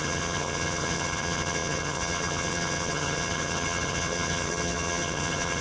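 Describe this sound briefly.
Steady electrical hum from running ultrasonic test equipment.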